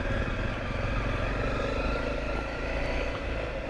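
Motorcycle engine running at steady revs while riding.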